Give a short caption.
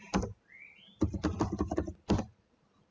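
Typing on a computer keyboard: runs of quick key clicks in bursts with short pauses between, as an email address is entered.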